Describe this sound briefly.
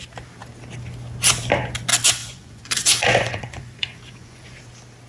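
Kitchen knife paring and slicing raw green mangoes: irregular crisp scraping and cutting strokes through the firm flesh, some in quick runs of several strokes and others spaced apart.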